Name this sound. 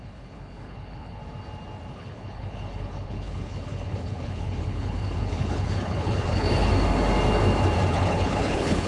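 freight train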